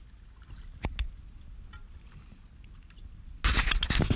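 Splashing and clattering knocks near the end as a hooked grouper at the surface is gaffed beside the boat. Before that, a single knock about a second in.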